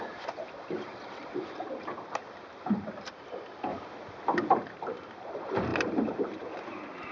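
Handling noises at close range from unhooking a small common dentex from a jig: irregular clicks and knocks of the hooks and fishing line, with cloth rustling, the sharpest knock near the middle.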